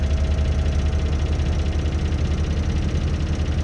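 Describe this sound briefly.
A Tadano all-terrain crane's diesel engine running steadily, heard from inside the operator's cab, its pitch dipping and rising a little as the hoist is worked to lower a load.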